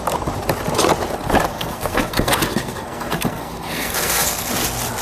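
Cardboard packaging being rummaged through in a shipping box: a quick run of irregular knocks, taps and scrapes, then from about four seconds in the crinkling rustle of a plastic bag of parts being handled.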